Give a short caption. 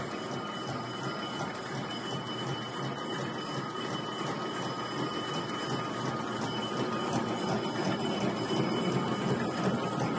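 Double-twist barbed wire machine running steadily.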